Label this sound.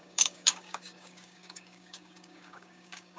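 blacksmith tongs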